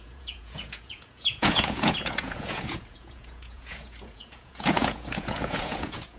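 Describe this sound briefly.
Plastic scoop digging into a paper sack of poultry feed and pouring it into a plastic bowl, with the sack crinkling.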